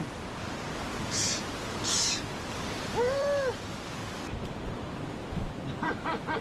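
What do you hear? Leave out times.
Steady rush of a small waterfall cascading over rocks into a pool, with wind on the microphone.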